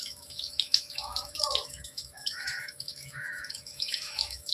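Water dripping and splashing in quick, light patters.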